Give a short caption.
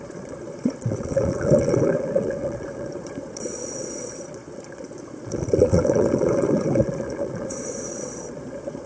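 Scuba diver breathing through a regulator underwater: short hissing inhalations alternate with longer rushing bursts of exhaled bubbles, about six breath cycles at a slow, even pace.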